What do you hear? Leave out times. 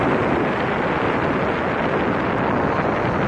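Rough sea surging and breaking into foam, a steady rush of surf with wind buffeting the microphone.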